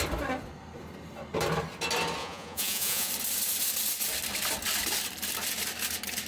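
Food being put into a dish: a few clinks and knocks of dishware, then a steady rustling hiss for about four seconds that stops suddenly near the end.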